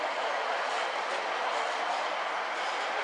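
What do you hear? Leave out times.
Steady outdoor background noise with indistinct distant voices and no distinct mechanical events.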